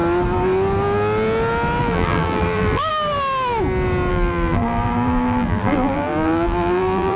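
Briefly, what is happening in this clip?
Motorcycle engine while riding, its pitch climbing and falling with the revs over a steady rush of wind noise.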